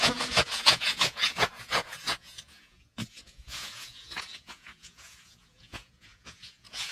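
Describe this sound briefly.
A short-handled hand tool scraping and digging into dry, hard soil in three bursts of quick strokes.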